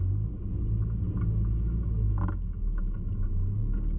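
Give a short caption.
Mazda MX-5's 1.8-litre four-cylinder engine heard from inside the cabin, its revs rising and falling repeatedly as the car is driven in drifts.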